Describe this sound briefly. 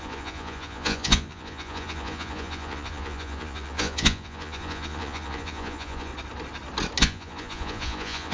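Antique single-cylinder hit-and-miss stationary gas engine idling.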